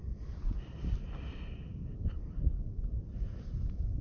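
Wind buffeting the microphone: an uneven low rumble that comes and goes in gusts.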